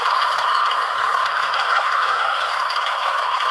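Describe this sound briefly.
G scale model diesel-style locomotive running: a steady, engine-like rattle with no deep bass.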